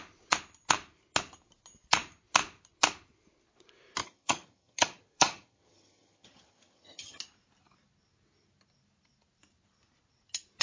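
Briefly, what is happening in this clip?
Hand hammer striking a hot punch to drive a hole through red-hot steel on the anvil, sharp metallic blows with a short ring.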